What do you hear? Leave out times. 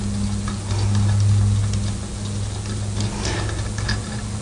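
Bolts being handled and threaded at the relief valve cap of a sliding-vane pump.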